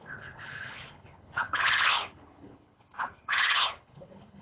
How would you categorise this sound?
Sound effects > Animals